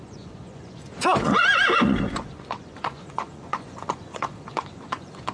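A horse whinnies loudly about a second in. Then its hooves clip-clop in a steady rhythm of about four hoofbeats a second as it moves off.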